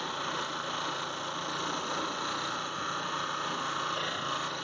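Small motorcycle engine running very loud and steady under way.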